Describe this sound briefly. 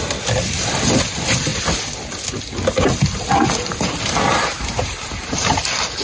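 Elephants stripping and chewing bark from a felled marula trunk: irregular crunching, rustling and snapping, with a few sharp cracks.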